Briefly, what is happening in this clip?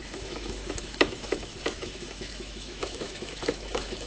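Bolts being threaded and tightened by hand and with a screwdriver on the outlet flange of a Hitachi automatic water pump's housing: irregular light metallic clicks, taps and scrapes.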